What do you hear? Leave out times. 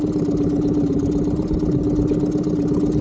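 Boat's outboard motor idling, a steady unchanging drone.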